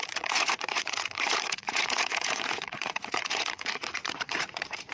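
Clear plastic toy packaging crinkling and crackling as a hand pulls it open, a dense, continuous run of crackles.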